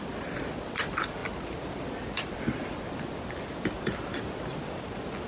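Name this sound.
model stand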